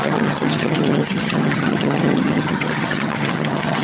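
A mooring line being tied off on a dock cleat: rope rubbing and many small clicks and knocks over a steady rushing background.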